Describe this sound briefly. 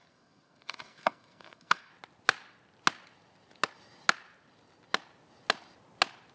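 Firewood being split into kindling, a short log knocked down onto upright pieces.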